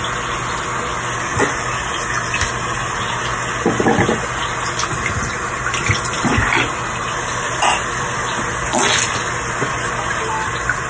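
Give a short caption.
Tap water running steadily into a bathroom sink, with a few short knocks and splashes during toothbrushing at the basin.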